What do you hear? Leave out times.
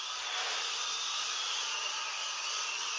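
Small electric motor of a mini RC drift car (XRX DPA RWD) whining as the car drifts, the high whine rising and falling slightly as the throttle is fed in and eased off.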